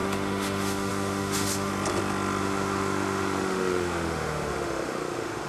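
W126 Mercedes central-locking vacuum pump's electric motor running with a steady hum, then spinning down with a falling pitch and stopping about four and a half seconds in, switching off on its own. It is producing neither suction nor pressure at its tube, and the owner suspects the pump may be faulty.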